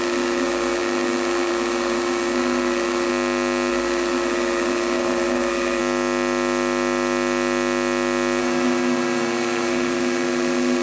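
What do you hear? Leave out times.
Steady electrical mains hum, a buzz made of many steady tones that never changes.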